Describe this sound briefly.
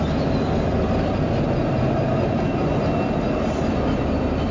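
Irish Rail 201 Class diesel locomotive, with its EMD two-stroke V12 engine, hauling the Enterprise coaches past.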